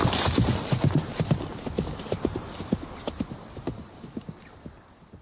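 Horses' hooves clip-clopping at a walk in quick, uneven knocks, fading steadily away until they die out at the very end.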